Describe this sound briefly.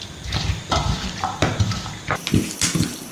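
Hands mixing raw chicken pieces with spices in a stainless steel bowl.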